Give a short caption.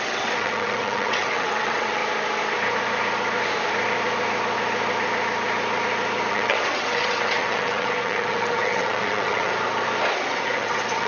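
Forklift engine running steadily at idle.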